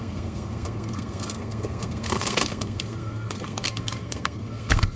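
Thin plastic bag and packaging crinkling as they are handled, with one louder thump near the end, over a low steady hum.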